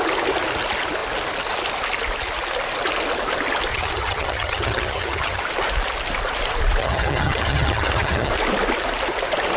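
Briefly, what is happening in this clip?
Steady rush of flowing river water, a fairly even hiss without a pitch.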